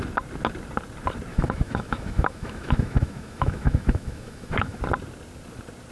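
Irregular sharp knocks and rattles from a dirt bike jolting over a rough forest trail, over a low rumble, with no clear engine note. The knocks thin out near the end.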